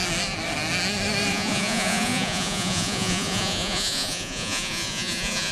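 Several small motocross bikes racing on the dirt track, their engines revving up and down so that the pitches overlap and waver.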